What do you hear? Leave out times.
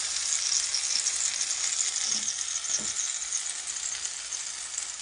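A whole fish in a wire grill basket, with corn, tomatoes and onions, sizzling faintly on the hot grates of a barbecue grill, a steady hiss with an occasional small pop.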